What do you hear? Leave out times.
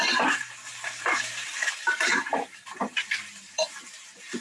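Spatula scraping and clattering against a thin wok as vegetables are stir-fried.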